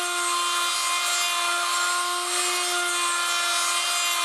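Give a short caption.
High-speed rotary tool in a homemade copy mill running at a steady high whine while its bit cuts into a turning wooden lure blank, with a continuous rasping of the wood being milled.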